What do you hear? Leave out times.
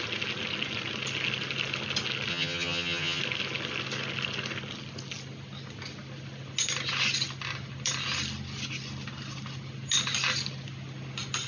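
Water boiling hard in a pot of sweet potato chunks, a steady bubbling hiss over a low hum.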